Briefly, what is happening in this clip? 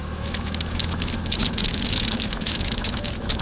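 Motorcycle riding along at road speed: wind buffeting and crackling on the bike-mounted camera's microphone over the steady low drone of the engine.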